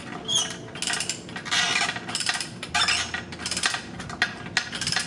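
Hand ratchet clicking in short repeated bursts as it winds the centre bolt of a three-jaw puller, pressing a rubber bushing out of a Mazda Miata lower control arm; the bushing is almost out.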